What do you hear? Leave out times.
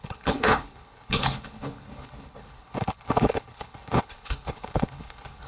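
Carbon fiber frame plates and arm clicking, knocking and scraping against each other in irregular bursts as the arm is worked into its slot between the plates.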